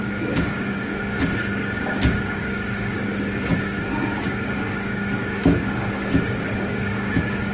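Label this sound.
motor hum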